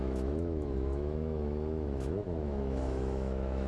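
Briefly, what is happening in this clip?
Kawasaki ZX-25R's 250 cc inline-four with an AR full-system exhaust, running at low revs while riding slowly.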